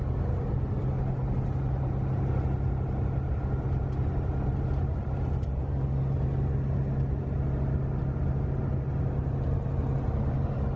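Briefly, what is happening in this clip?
Semi-truck engine and road noise while driving: a steady drone.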